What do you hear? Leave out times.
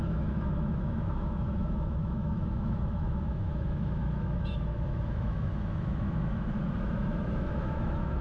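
Motorcycle engine running while riding, over a steady low rumble.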